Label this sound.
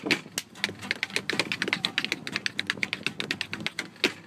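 tap shoes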